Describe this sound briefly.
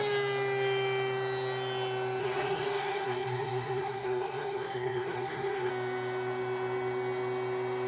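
DeWalt DW735 thickness planer running.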